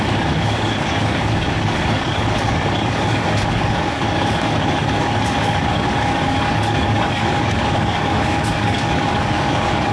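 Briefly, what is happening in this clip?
Freightliner truck's diesel engine idling steadily with a constant high whine over its low hum.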